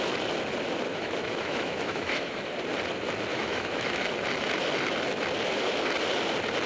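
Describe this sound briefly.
Steady rush of wind over a bike-mounted camera's microphone, mixed with mountain-bike tyres rolling on a loose, dusty dirt road while riding fast.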